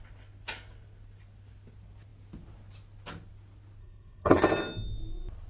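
A few light knocks, then a sudden loud metallic clatter about four seconds in with a brief ringing, as metal bicycle parts are handled.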